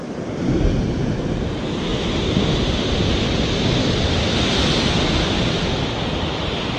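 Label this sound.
ocean surf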